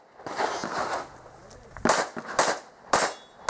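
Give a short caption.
Pistol shots fired in quick pairs and strings during an IPSC practical shooting stage, with short pauses between the strings; each shot trails off in a brief echo.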